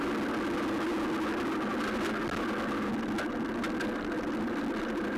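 Steady, loud rush of riding noise, wind and tyre noise on a mountain bike's handlebar-mounted action camera, with a few faint clicks in the second half.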